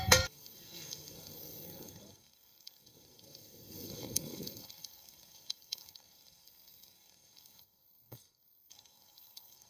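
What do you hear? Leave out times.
Food sizzling in a metal pan as it is stirred.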